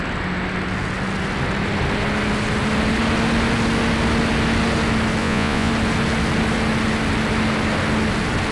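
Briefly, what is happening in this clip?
Electric motor and propeller of a Max-Thrust Lightning 1500 RC powered glider humming over a loud, steady rush of wind on the onboard camera.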